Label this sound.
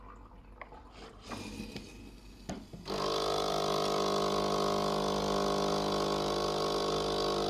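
coffee machine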